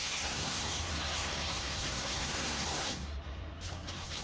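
Packing tape being peeled off a cardboard shipping box in one long pull, a steady rasping hiss that cuts off abruptly about three seconds in.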